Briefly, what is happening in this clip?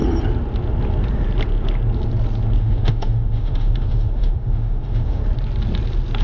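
Wind rumbling on an action camera's microphone during a bicycle ride on a paved path, with tyre noise.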